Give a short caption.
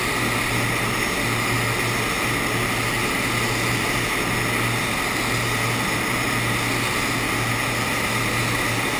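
Air hiss of a gravity-feed paint spray gun spraying, over a steady low hum.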